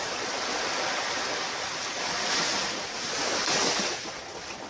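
Sea waves washing onto a beach: a steady hiss of surf that swells a couple of times as waves come in.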